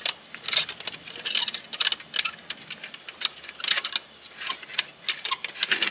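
Metal pans and utensils of a camping meths-stove cook set clinking, rattling and scraping against each other as they are handled and fitted together, in many quick, irregular clinks.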